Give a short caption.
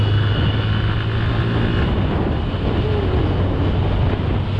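Motorcycle engine running while riding at speed, a steady low hum under wind rush on the camera's built-in microphone.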